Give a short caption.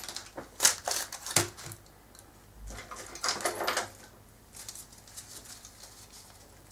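Close handling noises on a tabletop: first-aid packets in paper and plastic wrappers rustling and crinkling, and small items set down with light clicks.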